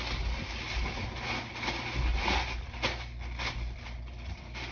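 Rustling, scraping and light knocks of packing materials and products being handled while a shipping order is packed, busiest around two and a half seconds in, over a steady low hum.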